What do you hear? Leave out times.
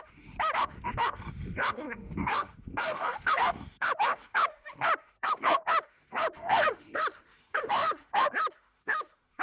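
Young cur coon dogs barking hard and continuously, baying at a raccoon.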